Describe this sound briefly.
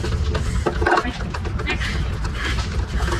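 Scattered light clicks and ticks from a ratchet and socket extension tightening the bolts that hold the Briggs & Stratton carburetor to the fuel tank.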